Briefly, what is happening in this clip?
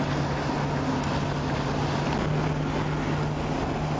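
Steady engine and road noise inside a vehicle's cabin at highway speed.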